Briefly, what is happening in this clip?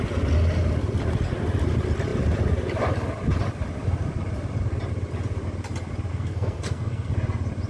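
Motor scooter engine running as the scooter pulls away and rides off down the street. A few sharp clicks come through.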